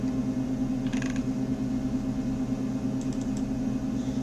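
Steady low electrical hum, with a short quick run of computer clicks about a second in and a few fainter clicks a little after three seconds, from mouse and keyboard use while navigating a file manager.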